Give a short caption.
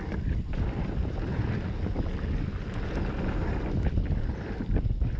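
Wind buffeting an action camera's microphone and a mountain bike's knobby tyres rumbling over a dirt singletrack at speed, with frequent irregular knocks and rattles from bumps in the trail.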